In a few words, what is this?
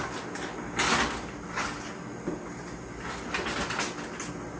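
plastic packet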